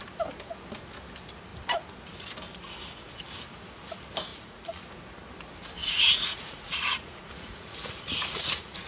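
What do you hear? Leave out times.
Two ferrets play-fighting: short, scattered dooking chirps throughout, and hisses that come several times.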